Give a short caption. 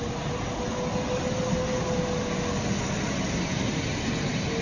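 PKP Intercity EP09 electric locomotive and its passenger coaches rolling past along a station platform.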